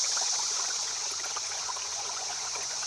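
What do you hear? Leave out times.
Steady sound of a small stream running over stones, a constant hiss with small trickling splashes.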